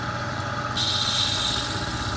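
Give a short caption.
Small lathe motor running with a steady low hum while an abrasive rasps against the spinning leather cue tip in three hissing spells, shaping the tip's dome.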